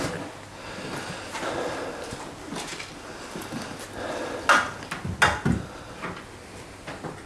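Rustling and movement noise in a small room, broken by two sharp knocks a little over four and a half seconds in, less than a second apart, with a few lighter ticks near the end.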